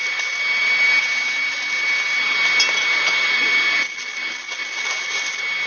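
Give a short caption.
Stick welder's arc crackling as tack welds are laid on a steel frame of plate and rod: one weld.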